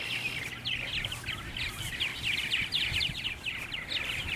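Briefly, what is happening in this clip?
A colony of purple martins chattering around their house: many quick, overlapping chirps and gurgles, without pause.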